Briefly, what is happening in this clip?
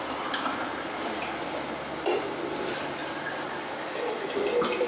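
Boiled water being poured into glass canning jars.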